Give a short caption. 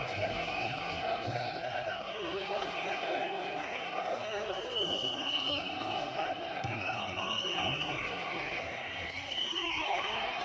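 Indoor basketball game in a large echoing hall.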